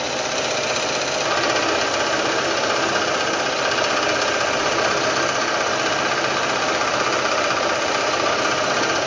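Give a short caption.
Scroll saw running at a much-reduced speed, its No. 7 Super Sharps blade cutting a sheet of acrylic; the speed is kept low so the acrylic does not melt back together behind the blade.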